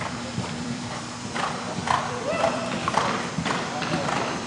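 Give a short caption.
Thoroughbred show jumper's hoofbeats cantering on soft indoor arena footing, a quick uneven run of strikes, with voices faintly behind.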